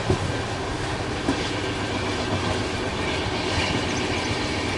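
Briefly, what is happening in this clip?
A moving passenger train heard from inside the lower deck of a double-decker chair car: the wheels run on the rails with a steady rumble, and a few sharp clicks come over the rail joints.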